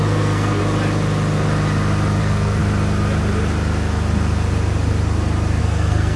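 A steady, low machine hum with a few even tones, unchanging throughout.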